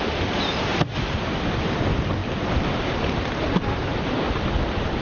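Wind buffeting the microphone over the steady wash of ocean surf, a dense rushing noise heaviest in the low rumble.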